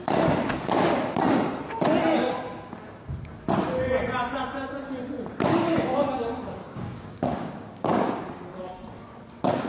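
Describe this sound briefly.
Padel rally.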